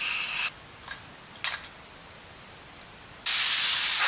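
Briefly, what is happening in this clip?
Compressed air from a Makita air compressor hissing out through the hose fitting and airbrush.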